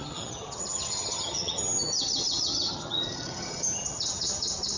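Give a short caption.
Small birds chirping and calling, with several bursts of rapid trilling, over a faint low background hum.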